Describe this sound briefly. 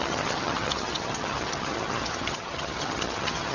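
Torrential rain pouring steadily, a dense hiss of rain with many small drop impacts.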